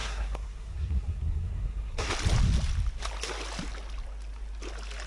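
A hooked pike thrashing and splashing at the surface as it is drawn in to the landing net: a splash right at the start, a bigger one about two seconds in, then smaller splashes.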